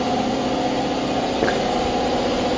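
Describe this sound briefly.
Pallet conveyor line running: a steady motor hum with a couple of short clicks.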